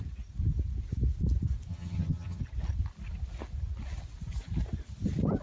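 Yearling cattle, one giving a short rising bawl about five seconds in, over a low, uneven rumble with scattered knocks.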